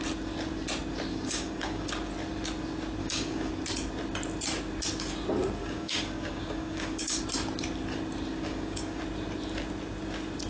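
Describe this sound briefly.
Chopsticks clicking and tapping against a small bowl, scattered irregular ticks with soft chewing of banana flower salad, over a faint steady hum.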